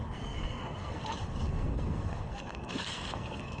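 Low rumbling wind and handling noise on a moving camera's microphone, with a few light knocks and a brief rustle about three seconds in.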